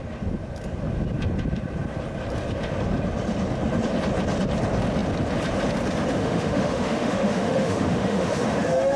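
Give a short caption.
BR Standard Class 7 'Britannia' Pacific No. 70013 Oliver Cromwell approaches under steam with its train of coaches, growing steadily louder as it nears and runs past.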